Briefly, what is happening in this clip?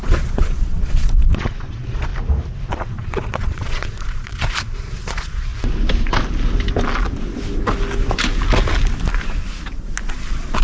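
Footsteps crunching irregularly on loose rock during a steep climb.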